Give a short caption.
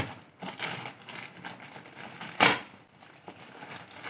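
Plastic courier mailer bag crinkling and rustling as it is handled and torn open by hand, with a few louder knocks.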